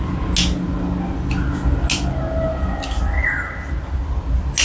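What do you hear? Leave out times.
Sharp clicks from handling a Cold Steel Talwar folding knife: a few light clicks.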